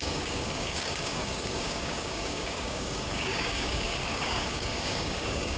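Outdoor ambience from a waterhole webcam microphone: a steady low noise, with two or three sharp clicks about a second in and a faint higher hiss in the middle.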